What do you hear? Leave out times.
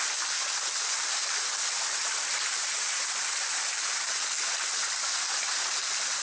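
Small waterfall pouring into a pool.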